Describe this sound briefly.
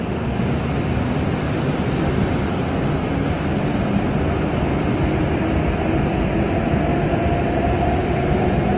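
W7 series Shinkansen train pulling out and accelerating past, its traction motors whining in two tones that climb steadily in pitch over the rumble of the wheels.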